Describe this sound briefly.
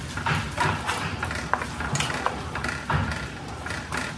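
Sauce simmering and bubbling in a metal wok around leafy greens.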